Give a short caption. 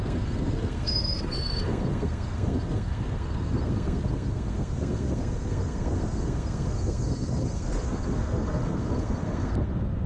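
Steady wind buffeting on the microphone of a camera carried on a road bicycle riding at speed.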